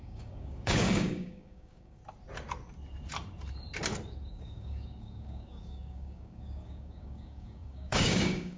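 Marauder PCP air rifle firing two shots about seven seconds apart, each a sharp crack with a short fading tail. In between there are a few small metallic clicks as the bolt is worked to load the next pellet.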